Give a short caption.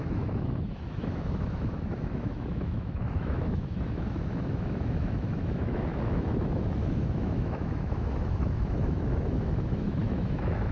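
Wind buffeting an action camera's microphone during a fast descent down a snowy slope, mixed with the hiss of the rider sliding over snow.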